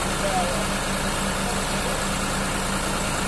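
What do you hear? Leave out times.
John Deere 5210 tractor's three-cylinder diesel engine idling steadily.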